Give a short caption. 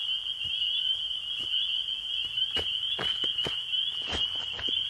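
Steady high chirring of crickets, with scattered soft knocks and taps over it.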